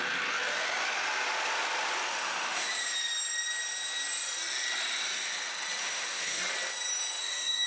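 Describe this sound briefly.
AGP CS320 1800 W metal-cutting circular saw with a 320 mm blade starting up, its whine rising as the motor spins up.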